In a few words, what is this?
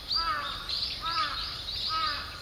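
birds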